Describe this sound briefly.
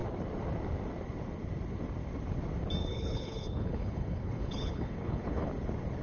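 Motorcycle riding along a road: its engine runs steadily under heavy wind noise on the microphone.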